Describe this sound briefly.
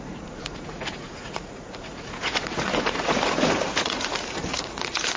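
Foil inner wrapper of a cigarette pack being torn open by hand, crinkling. A few faint crackles come first.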